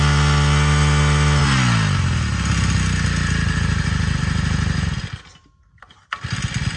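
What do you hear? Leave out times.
Honda GX31 four-stroke brush cutter engine running at high throttle.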